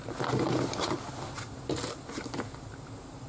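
Plastic trading-card sleeve pages in a ring binder being turned by hand: soft crinkling rustles with a few light clicks.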